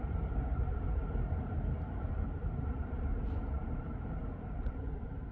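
Steady rumble of road traffic moving through a junction, heard from a distance: engines and tyres on wet tarmac blending into one continuous noise, with a few faint ticks.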